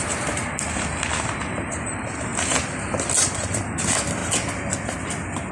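Scattered clicks and scuffs of a Doberman puppy's claws and paws and a child's shoes on concrete as the puppy jumps up and runs about.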